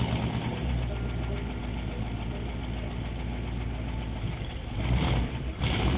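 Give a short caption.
1955 Ford station wagon's 292 Y-block V8 running, revving up in several surges as the car is backed into the garage.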